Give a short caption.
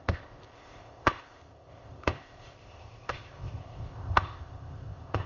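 A rock pounding a small wooden cross post into soft dirt.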